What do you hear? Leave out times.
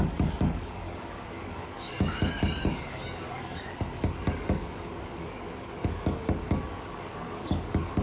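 Common myna pecking at a window pane with its bill.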